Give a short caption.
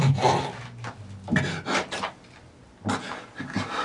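A man breathing hard in irregular, breathy gasps and pants.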